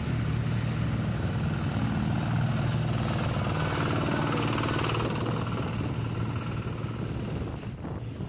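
Two-wheel hand tractor's single-cylinder diesel engine running steadily while the tractor drives along the road, heard close up. The sound cuts off suddenly near the end.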